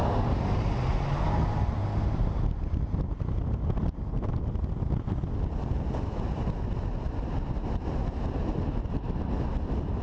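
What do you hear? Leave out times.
A car driving on the road.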